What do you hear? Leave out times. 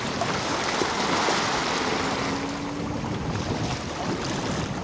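Wind buffeting the microphone over the rush of water from a boat under way.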